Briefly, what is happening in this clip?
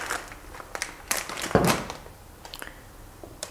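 Plastic packet of pearl barley rustling and crinkling as it is handled, in a few short bursts.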